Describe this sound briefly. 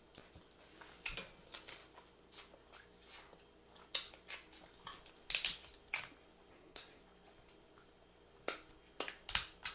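Crab-leg shells being cracked and crab being chewed close to the microphone: a string of irregular sharp cracks and clicks.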